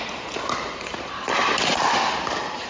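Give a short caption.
Pickleball paddles striking a hard plastic ball during a rally on an indoor court: a series of sharp pops, each with a short echo.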